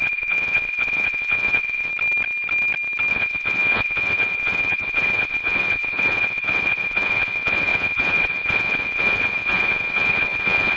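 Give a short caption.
NOAA-19 weather satellite APT image signal received on 137.1 MHz and played as FM-demodulated audio: a steady high whistling tone under hiss.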